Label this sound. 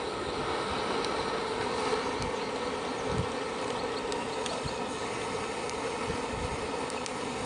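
drone, cleaver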